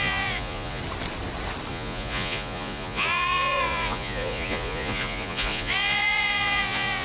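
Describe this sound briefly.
Sheep bleating.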